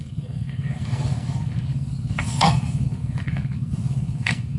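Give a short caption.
Lumps of cement set hard being rubbed across a wire sieve in a wooden frame.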